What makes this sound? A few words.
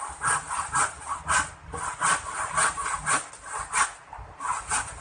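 scraping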